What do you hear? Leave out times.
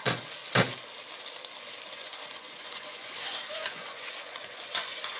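Ground meat, onion and chopped green pepper frying with a faint steady sizzle in a stainless steel pot, lightly sautéed while a spoon stirs them.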